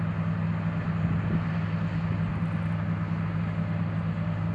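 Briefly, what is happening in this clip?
M109A7 Paladin self-propelled howitzer's diesel engine running at a steady idle, with a deep, even hum.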